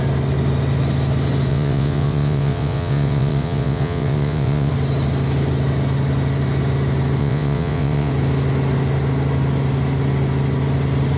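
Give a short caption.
Helicopter engine and rotors heard from inside the cabin in steady forward flight: a loud, even drone with a strong low hum that does not change.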